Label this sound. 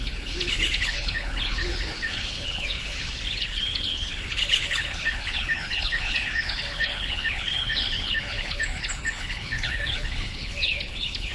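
birds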